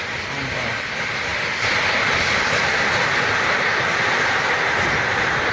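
Typhoon-force wind and driving rain making a steady rushing noise that grows louder about one and a half seconds in.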